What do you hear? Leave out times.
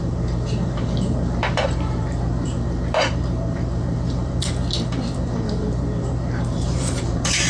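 Metal fork scraping and clinking against a nonstick frying pan while scooping creamy spaghetti.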